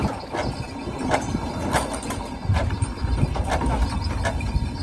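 Ox-driven flour mill (kharas) at work: a steady low rumble with irregular knocks and clatter, about one or two a second, from the oxen's plodding round the mill and the turning beam and gearing.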